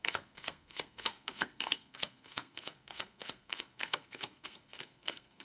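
A tarot deck being shuffled by hand: cards clicking and slapping together in quick, even strokes, about three a second.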